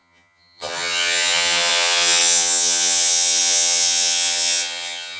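DeWalt DWS779 12-inch sliding miter saw starting about a second in, its motor whine rising as the blade spins up. The blade then cuts through a 2x4 for about two and a half seconds. Near the end the trigger is released and the motor winds down with a falling whine.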